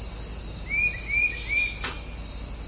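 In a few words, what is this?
insects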